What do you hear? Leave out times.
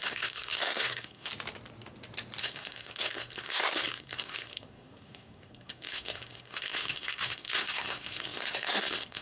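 Trading card pack wrappers being torn open and crinkled by hand, in repeated bursts with short quiet gaps between.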